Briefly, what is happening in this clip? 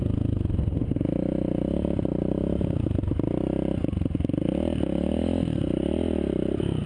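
Mini motocross bike's engine revving up and dropping back over and over as it is ridden around a dirt track.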